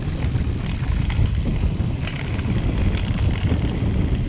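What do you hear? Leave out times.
Wind buffeting an action camera's microphone while a mountain bike rolls along a dirt forest trail, with a steady low rumble and scattered small clicks and rattles from the bike.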